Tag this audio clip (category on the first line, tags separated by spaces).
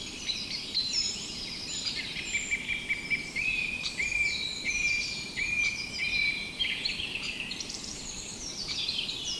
Soundscapes > Nature
raspberry-pi data-to-sound alice-holt-forest weather-data modified-soundscape Dendrophone sound-installation artistic-intervention phenological-recording natural-soundscape nature field-recording soundscape